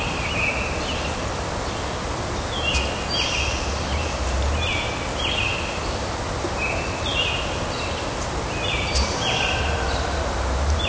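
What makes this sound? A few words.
bird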